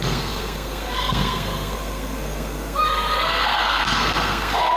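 Volleyball being played in a hall: three dull thuds of the ball being struck, near the start, at about one and a half seconds in, and at about four seconds in. Shouting from players and spectators rises over the last two seconds.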